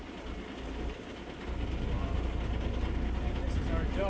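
Small passenger boat's motor running under way, a steady low rumble mixed with wind and water noise; the rumble gets louder about one and a half seconds in and then holds steady.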